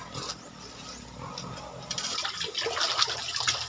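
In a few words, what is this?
pouring water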